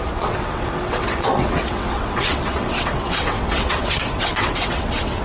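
The metal barrel of a LockNLube LNL151 lever grease gun being handled and screwed onto the gun's head. There is a knock about a second in, then a run of small scrapes and clicks as the threads are turned.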